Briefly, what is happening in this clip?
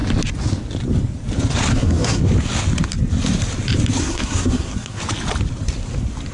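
Wind buffeting the microphone, a steady low rumble, with short rustles and crackles from dry reeds brushing past.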